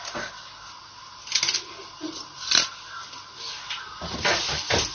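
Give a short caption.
Small knife slicing garlic cloves held in the hand.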